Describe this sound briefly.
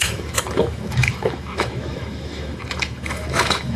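Chocolates being handled in a plastic chocolate-box tray with foil wrappers.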